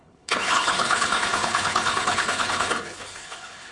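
Heavy-duty electric starter cranking a diesel engine, the starter under full cranking load. It cuts in suddenly about half a second in with a fast, even pulsing, runs for about two and a half seconds, then is released and spins down, fading toward the end. The engine does not start.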